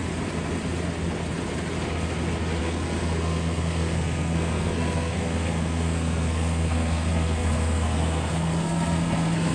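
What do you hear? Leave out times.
Kubota crawler combine harvester running steadily while cutting and threshing rice: a constant low engine hum over a wash of machinery noise.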